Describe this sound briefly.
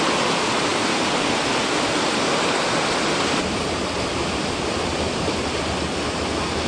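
Rocky mountain stream rushing over stones and small cascades, a steady wash of water.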